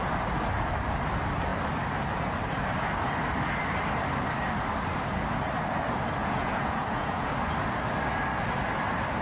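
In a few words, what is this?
cricket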